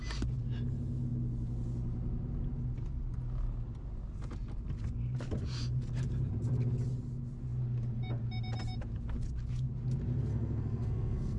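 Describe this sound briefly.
Pickup truck's engine and road noise heard from inside the cab as it drives and gathers speed.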